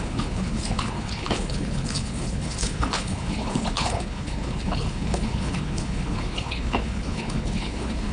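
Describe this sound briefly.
Close-miked chewing of honey-glazed rotisserie chicken.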